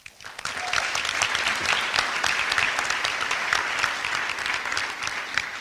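Audience applauding. The clapping swells up within the first second, holds steady, and dies away near the end.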